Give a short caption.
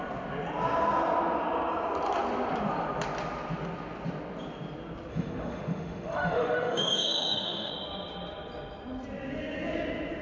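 A futsal ball being kicked and bouncing on a sports-hall floor, a scatter of sharp knocks.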